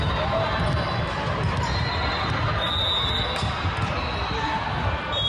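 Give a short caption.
Busy indoor sports-hall ambience on hardwood courts: a constant hubbub of many voices, with balls bouncing on the floor over and over and short high squeaks now and then.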